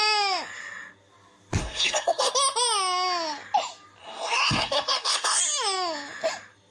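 A baby laughing in three bouts of high-pitched laughter, each sliding down in pitch, with short pauses between them.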